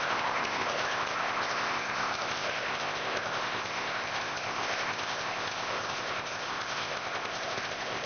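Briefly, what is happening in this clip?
A continuous dense patter of sharp claps, like applause, holding at a steady level without let-up.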